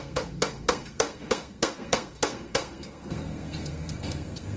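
Steel hammer blows on metal, knocking the old, worn steering-head bearing race out of a Yamaha Mio scooter's steering head. The blows come about three a second, each with a short metallic ring, and stop about two and a half seconds in.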